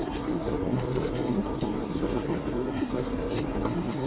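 Steady low hum of a car cabin, with a few faint small ticks and clicks.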